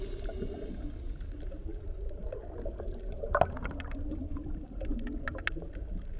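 Underwater sound heard through a GoPro's housing: a scuba diver's exhaled bubbles gurgling, with scattered clicks and a louder pop a little over halfway through.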